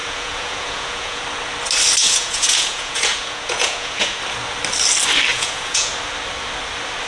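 Steel tape measure blade clicking and scraping against a steel reamer shaft as it is handled and laid along it: a run of short, light metallic clicks from about one and a half seconds in until about five and a half seconds in.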